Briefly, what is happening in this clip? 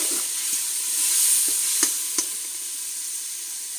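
Onion, tomato and spice masala sizzling as it fries in hot ghee in a pot.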